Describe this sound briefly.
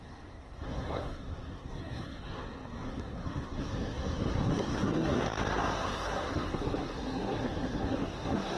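Radio-controlled model helicopter flying aerobatics, its rotor blades and motor whining. The sound swells and fades several times as it swoops close and pulls away.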